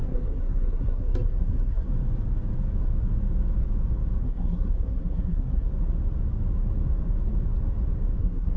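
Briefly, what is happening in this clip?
Inside an MMI Urby LE CNG city bus on the move, its Iveco 3.0-litre CNG engine and Hi-Matic automatic drivetrain running under a steady rush of air noise from an open vent.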